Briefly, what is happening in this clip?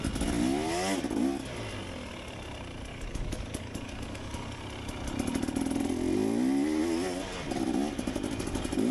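KTM 250 dirt bike engine running under load, its pitch climbing and dropping again and again as the rider accelerates, shifts and backs off along the course.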